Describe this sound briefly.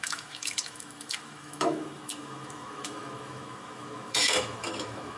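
A ladle dipping into and lifting through a pan of simmering chicken broth, skimming it: liquid splashes and pours back several times, with small drips and light ticks between.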